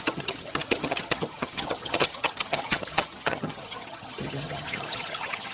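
A live fish thrashing on wet concrete and a metal drain grate, its body and tail slapping many times in quick succession, with water trickling; the slapping thins out after about four seconds.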